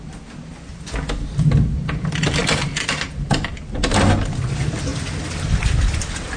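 Irregular clicks and knocks over a low rumble, the loudest about two and a half and four seconds in.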